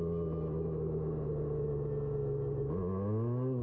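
Husqvarna motorcycle engine running at a steady speed while riding, then revving up about three seconds in as the bike accelerates, easing off slightly near the end.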